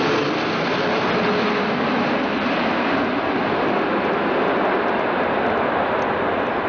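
Boeing 747-8 freighter's four GEnx turbofans at approach power as the jet comes in on short final and flares over the runway: a loud, steady jet rumble and roar. The hiss in it dulls from about three and a half seconds in as the aircraft moves past and away.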